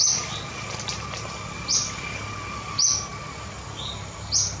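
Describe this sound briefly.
A bird calling over and over.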